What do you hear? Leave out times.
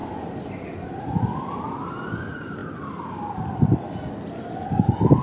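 A siren wailing slowly.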